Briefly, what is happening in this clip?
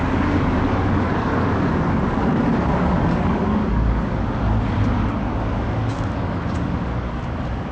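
Street traffic.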